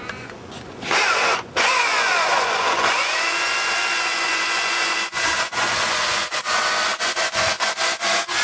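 Makita electric chainsaw cutting through the end of a jarrah log, its motor whine dropping in pitch as the chain bites into the hardwood and rising again. It starts abruptly about a second in, and toward the end it runs in a string of short bursts before stopping dead.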